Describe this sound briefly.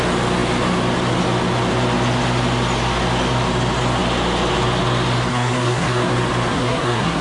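Ferris stand-on zero-turn mower's engine running steadily.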